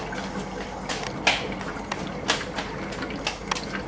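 Wood gas bubbling through the water in a jar bubbler: irregular pops and gurgles, a few each second, with a louder pop about one and a half seconds in, over a low steady hum. The bubbler catches the water from the gas driven off the heated wood.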